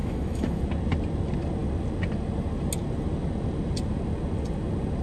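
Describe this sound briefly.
Steady low rumble of a car, heard inside the cabin, with scattered faint clicks from a plastic fork and eating.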